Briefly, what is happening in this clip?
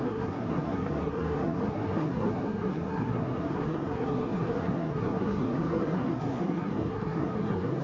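Steady cabin noise of a jet airliner in flight, heard from inside the passenger cabin: engines and rushing air with a constant hum, and a few faint ticks.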